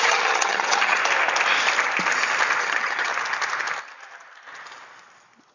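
Applause from the senators in the chamber, many hands clapping for about four seconds before it stops quickly.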